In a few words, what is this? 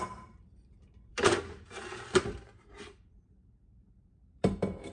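dishes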